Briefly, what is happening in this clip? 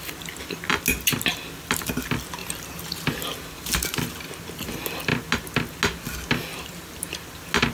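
Close-miked chewing of a mouthful of romaine lettuce salad with raw onion.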